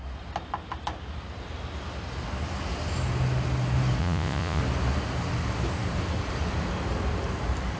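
Steady street-traffic rumble around a roadside food stall, with three quick metallic clinks about half a second in.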